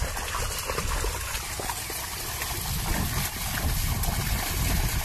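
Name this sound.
water splashing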